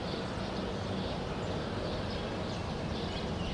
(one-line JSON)
{"title": "Fanshucuo, Shuilin Township - small village morning", "date": "2022-05-15 08:02:00", "description": "small village morning, birds chirping, Traffic sound, chicken crowing\nZoom H2n MS+XY", "latitude": "23.54", "longitude": "120.22", "altitude": "6", "timezone": "Asia/Taipei"}